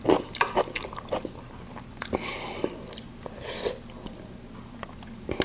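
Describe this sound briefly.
Close-miked mouth sounds of a person eating spicy noodles.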